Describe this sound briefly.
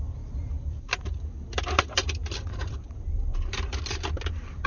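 Kitchen clatter as dinner is prepared at a small camper-van stove: a hob cover lifted, a drawer opened, utensils and a knife clinking and knocking in a string of sharp clicks. It sits over a low steady rumble.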